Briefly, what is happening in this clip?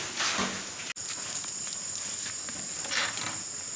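Grass broom sweeping a concrete floor in scattered scratchy strokes.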